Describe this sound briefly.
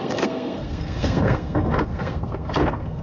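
Used motor oil trickling in a thin stream from the oil pan drain hole into a drain pan already part full of oil.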